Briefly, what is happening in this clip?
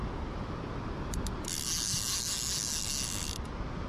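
Shimano TLD 25 lever-drag overhead reel being cranked in three spells.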